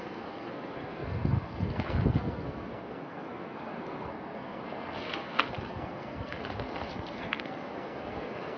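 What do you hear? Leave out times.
Steady rush of a river flowing over stones.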